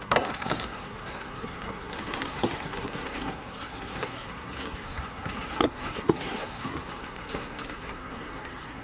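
White cardboard cake boxes being handled: lids pushed on and boxes set down and stacked on a steel counter, giving scattered light taps and knocks, with the louder ones about half a second in and twice near the middle, over a steady faint background tone.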